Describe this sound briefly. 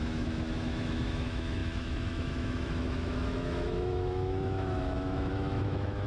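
Aprilia Tuono V4 1100's V4 engine pulling hard under throttle, heard from onboard. Its pitch climbs and drops sharply at several upshifts as it works up through the gears to fifth.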